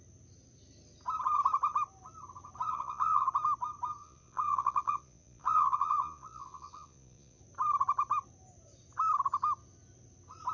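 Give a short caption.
Zebra dove (perkutut) cooing.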